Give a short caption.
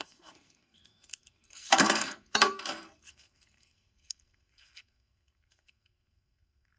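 Aerosol can of Mothers Back-to-Black trim and plastic restorer spraying in a series of hisses: several quick short squirts.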